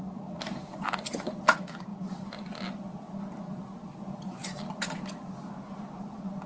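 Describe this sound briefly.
Stiff Polaroid-style photo cards being handled and shuffled through by hand: soft slides of card against card, with scattered sharp little clicks as the edges tap together.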